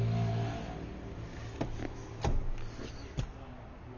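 An electric seat motor in a 2022 Ford Expedition running with a steady hum that cuts off about a second in. Then come a few sharp clicks and knocks from the seat hardware, the loudest about halfway through.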